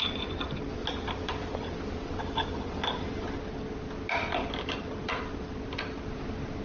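Irregular small clicks and taps of a metal brake-cable end and a plastic handbrake lever being handled while the cable is fitted into an electric scooter's handbrake, the loudest click about four seconds in.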